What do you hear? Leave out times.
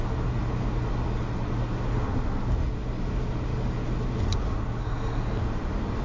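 Steady in-cabin road noise of a car driving on a wet, slushy highway: a low drone of tyres and engine.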